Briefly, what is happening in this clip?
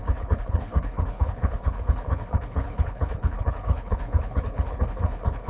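Lanz Bulldog single-cylinder hot-bulb two-stroke engine idling with a steady, even chugging beat.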